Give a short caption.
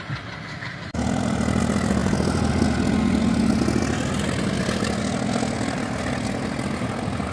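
Passenger train coaches rolling along the rails: a steady low rumble with clatter.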